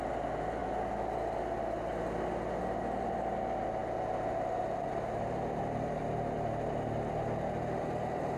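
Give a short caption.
MTZ Belarus 892 tractor's four-cylinder diesel engine running under load in deep mud, its pitch rising and falling several times as the throttle changes.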